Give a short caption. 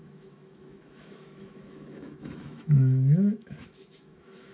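A plastic applicator scraping and dabbing thickened epoxy filler into a ground-out crack in a fibreglass hull: soft scrapes and small taps over a steady low hum.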